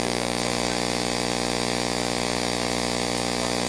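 Steady electrical mains hum through the sound system: a buzz of many evenly spaced tones that holds unchanged, with faint distant voices under it.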